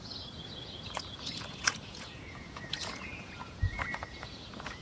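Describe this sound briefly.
Young peregrine falcon bathing in a shallow tub of water.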